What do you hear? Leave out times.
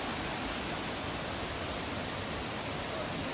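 Steady rush of a small waterfall pouring into a rock pool.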